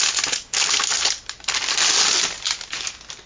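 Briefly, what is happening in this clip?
Packaging crinkling and rustling in irregular bursts while a motherboard box is unpacked.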